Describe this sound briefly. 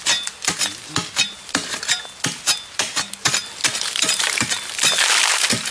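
A wooden-handled blade hacking and digging into the hard earth of a mound at the base of a tree.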